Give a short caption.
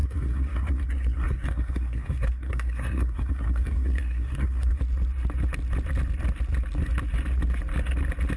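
Wind buffeting a GoPro's microphone during a fast mountain-bike descent, a heavy, steady rumble mixed with the noise of tyres and bike on a rough dirt trail.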